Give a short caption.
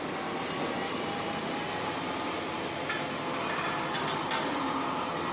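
Loaded container freight wagons rolling past: a steady rumble of steel wheels on rail.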